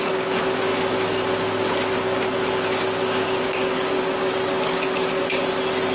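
Cheese being grated by hand on a stainless steel box grater: faint, irregular scraping strokes with a couple of sharper clicks about three and a half and five and a half seconds in, over a steady background hum.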